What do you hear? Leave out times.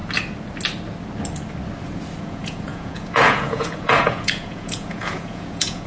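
A person eating at the table.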